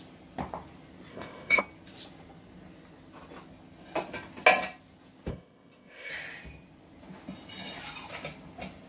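Metal pots, lid and bowls being handled: several sharp clinks and clanks with a brief ring, the loudest about five seconds in, then a dull knock and a short rustle.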